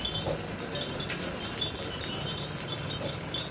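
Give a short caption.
Steady roar of a high-pressure LPG wok burner under a large steel wok of fried rice, with a low hum and a faint, repeating high beep in the background.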